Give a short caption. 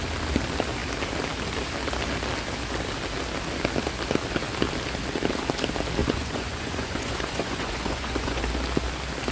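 Steady rain falling on dense tropical foliage and wet paving, with frequent sharp taps of single drops landing close by.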